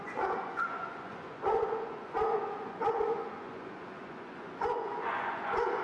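A dog barking repeatedly: about seven loud, sharp barks with a pause in the middle, echoing off hard walls.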